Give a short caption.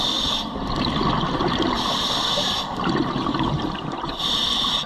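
Scuba regulator breathing heard underwater.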